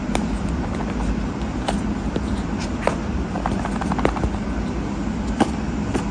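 Fingers handling a small cardboard AirPods 3 box: scattered light taps and clicks, the sharpest about three seconds in, over a low steady hum.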